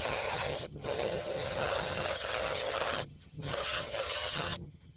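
Cordless drill driving a hole saw through asphalt roof shingles and the roof deck. The motor whines under load in three runs, with its pitch wavering as it bites, and briefly stops about a second in and again just after three seconds before the drilling stops near the end.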